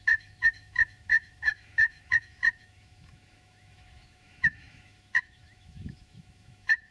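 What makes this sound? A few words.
turkey call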